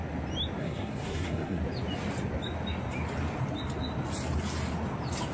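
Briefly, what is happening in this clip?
Small birds chirping: short high chirps scattered throughout, over a continuous high-pitched whine that pulses on and off, with a few sharp clicks.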